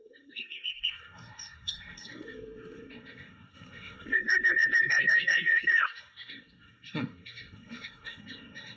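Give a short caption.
Caged small birds chirping in short high notes, with wing flapping.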